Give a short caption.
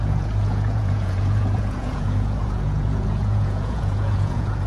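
Boat engine running steadily as a low hum, under the rush and splash of water along the hull and wake.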